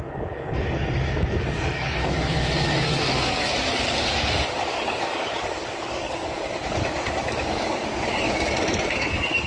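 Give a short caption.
Metra commuter train passing close by.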